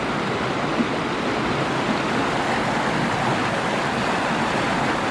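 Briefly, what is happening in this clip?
Steady rushing of river rapids.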